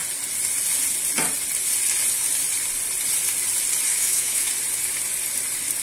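Chopped vegetables (carrot, onion and tomato) sizzling in hot oil in a nonstick pan while a silicone spatula stirs them. There is a steady high hiss, with two brief knocks about half a second and a second in.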